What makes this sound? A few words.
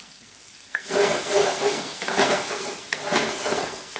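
stirring food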